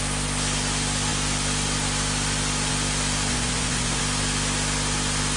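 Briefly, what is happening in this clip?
Steady, even hiss with a low hum underneath, unchanging throughout: the recording's background noise.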